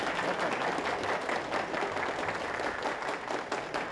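A large group of people applauding, dense continuous clapping in welcome.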